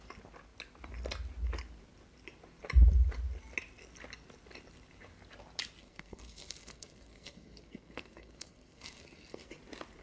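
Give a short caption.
Close-miked chewing and biting of a fried chebureki pastry: crisp crust crackling and wet mouth sounds in many short clicks throughout, with several dull low thumps.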